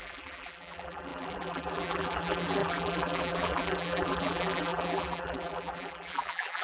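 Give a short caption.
Waterfall water pouring and splashing down a rock face.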